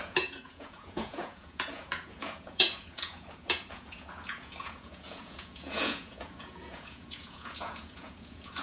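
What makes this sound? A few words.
cutlery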